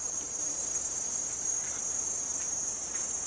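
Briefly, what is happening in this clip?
A steady, high-pitched insect chorus in tropical forest, droning without a break, with a few faint ticks beneath it.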